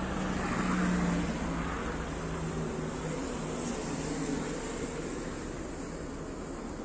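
A vehicle engine running steadily over outdoor road noise, its low hum swelling about half a second in and slowly fading.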